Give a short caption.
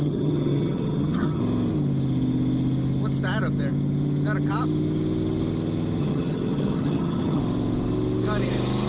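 Turbocharged Ford Coyote 5.0 V8 heard from inside the Mustang's cabin making a wide-open-throttle pull in third gear on boost: after a steadier stretch.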